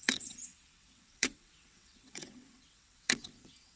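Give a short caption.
A washing machine drain pump's impeller being turned by hand.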